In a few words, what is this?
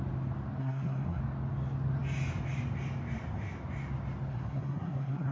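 crow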